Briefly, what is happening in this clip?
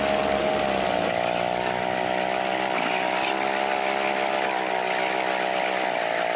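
Two-stroke chainsaw engine driving a homemade rail cart through a V-belt and clutch.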